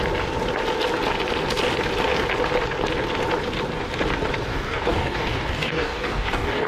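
Gravel bike tyres rolling over a loose gravel track: a steady crackle with scattered sharp ticks of small stones, under a faint steady hum.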